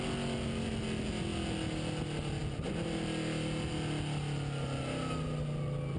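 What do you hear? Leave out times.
DeKon Chevrolet Monza race car's engine at racing speed, heard from inside the cockpit.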